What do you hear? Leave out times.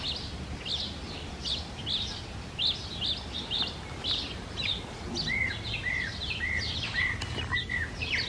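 Songbirds singing: quick runs of high, downward-sweeping chirps, phrase after phrase.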